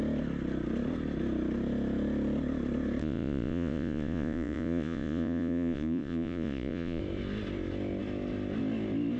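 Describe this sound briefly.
KTM 350 EXC-F's single-cylinder four-stroke engine running under constantly changing throttle while being ridden.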